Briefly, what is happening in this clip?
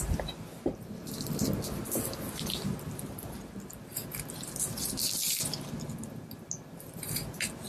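Butcher's knife slicing fat and sinew off a Kuroge Wagyu knuckle (shintama): a handful of short, sharp cutting strokes at irregular intervals.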